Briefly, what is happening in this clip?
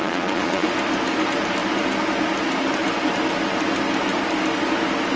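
Steady mechanical hum filling a small room, even and unchanging, with a low drone under a hiss.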